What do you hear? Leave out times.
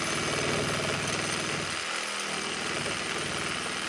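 A handheld power tool run in several bursts.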